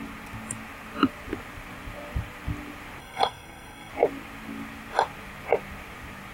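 About eight sharp, separate clicks of a computer mouse and keyboard at irregular intervals, two of them louder, over a faint steady hum.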